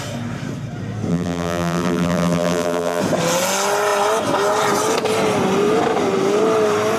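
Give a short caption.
Formula Offroad hillclimb buggy's engine at high revs on a steep sand climb.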